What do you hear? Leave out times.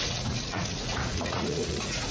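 Food sizzling on a teppanyaki iron griddle, with metal spatulas scraping, stirring and tapping against the hot plate in many short clicks.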